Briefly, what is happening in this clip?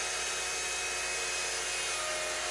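Small-bar chainsaw running steadily while plunge-cutting into a wooden block, its tone shifting slightly under load.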